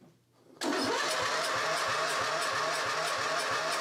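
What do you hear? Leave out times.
Electric starter cranking a 1997 Briggs & Stratton 12.5 hp flathead mower engine.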